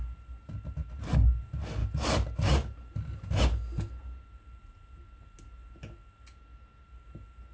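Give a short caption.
Cordless drill-driver driving a screw into the wall in two bursts of jerky, clicking running.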